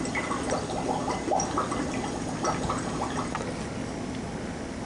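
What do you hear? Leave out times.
Water moving in a drinking glass with a plastic straw.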